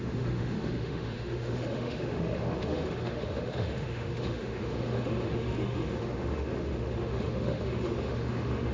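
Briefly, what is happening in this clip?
Garden-railway model diesel locomotive running along the track, its electric drive motors and gears humming steadily with the wheels rolling on the rails, picked up close from a phone riding on the locomotive's roof.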